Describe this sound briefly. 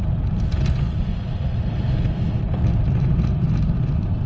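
Wind rushing over the camera's microphone on a moving road bike, a steady low rumble with road and tyre noise under it.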